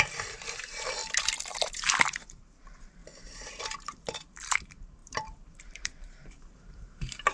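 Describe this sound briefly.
Metal pots and utensils knocking, clinking and scraping, with water splashing and dripping.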